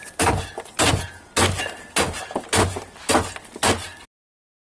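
Lumber boards pounding lump charcoal inside a plastic drum to crush it into gravel-sized pieces: a string of about eight heavy crunching strikes, roughly two a second. The sound cuts off suddenly about four seconds in.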